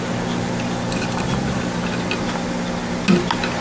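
Small metal clicks of a hex key working the trigger over-travel adjustment screw in a pistol's aluminium grip frame: faint ticks, then two sharper clicks about three seconds in and another near the end, over a low steady hum.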